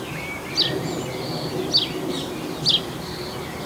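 A small bird calling with short, quickly falling high chirps, about one a second, three times, over a faint steady low background hum.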